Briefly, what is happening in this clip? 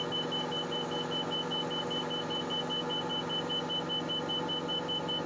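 Enstrom F-28F helicopter's low rotor RPM warning horn sounding as a fast, evenly pulsed high beeping, over the steady drone of the piston engine and rotor in a hover: the rotor RPM has dropped below its normal range.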